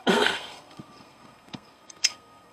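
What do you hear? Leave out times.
A few small clicks and taps from pliers and a spring hose clamp being fitted onto a mower's rubber fuel line.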